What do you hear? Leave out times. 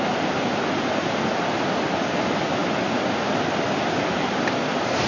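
Waterfall rushing over rock ledges.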